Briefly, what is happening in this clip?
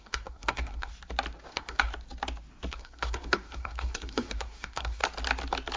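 Typing on compact keyboards with round, typewriter-style keycaps.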